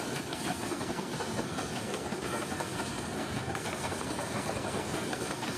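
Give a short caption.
Diesel freight locomotive passing close by.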